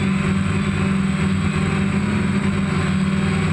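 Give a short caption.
Multirotor drone's motors and propellers whirring steadily, heard from the camera on board: a constant hum with a higher whine that wavers slightly as it flies.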